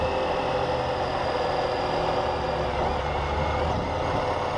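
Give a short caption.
Motorcycle engine running while riding.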